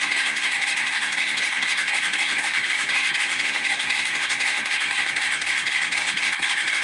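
A 1996 Yamaha SR125's single-cylinder four-stroke engine turned over steadily on its starter with the spark plug lead off, so it cranks without firing, in a continuous whirring rattle. It is being spun to build oil pressure and push fresh oil up to the top end after the engine was run short of oil.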